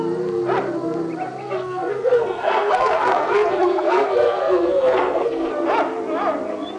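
A group of huskies howling together, many wavering calls overlapping, with short sharp yips among them; the chorus grows fuller about two seconds in.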